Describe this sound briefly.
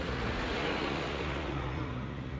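Four-wheel-drive vehicle on the move: steady engine and road noise.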